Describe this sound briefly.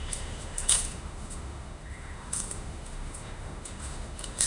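Close-up eating sounds of crisp papad being bitten and chewed by mouth.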